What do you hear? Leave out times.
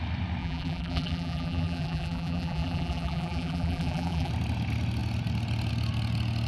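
P-51D Mustang's Packard Merlin V-12 engine running at taxi power as the fighter rolls past, a steady low drone.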